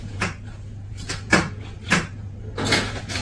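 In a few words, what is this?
curtain rod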